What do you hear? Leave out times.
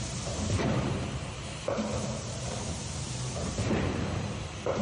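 Niagara M-200 200-ton OBI air-clutch punch press running, its flywheel drive humming steadily.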